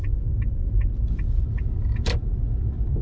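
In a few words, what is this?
car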